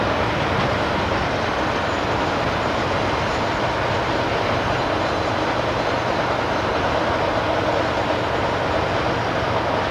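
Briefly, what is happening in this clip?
Freight train's container wagons rolling away over the track: a steady noise of wheels on rail.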